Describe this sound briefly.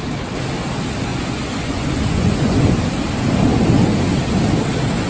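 Heavy rain pouring steadily in a violent thunderstorm.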